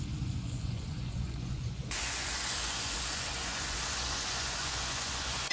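Food sizzling on a hot cast-iron sizzle plate, a steady hiss that jumps much louder about two seconds in as stir-fried konnyaku is spooned onto it. Near the end the sizzle cuts off and a single bell-like ding rings out and fades.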